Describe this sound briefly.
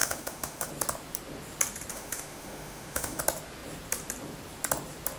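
Typing on a computer keyboard.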